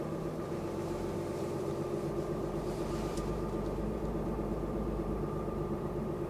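Ram 4x4 pickup truck's engine running steadily at low speed, heard from inside the cab.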